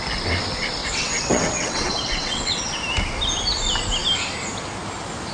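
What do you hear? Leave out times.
Wild birds singing and calling.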